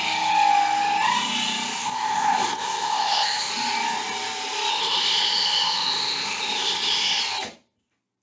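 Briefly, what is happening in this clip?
DeWalt cordless drill boring a 3/4-inch hole through ceramic wall tile: a steady motor whir under a gritty grinding with a wavering squeal.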